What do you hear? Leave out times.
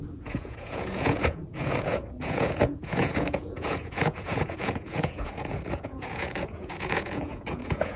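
Hands rubbing and moving right up against the microphone: dry skin-on-skin rubbing and scratchy swishes in quick, irregular strokes, the crisp hand sounds of ASMR.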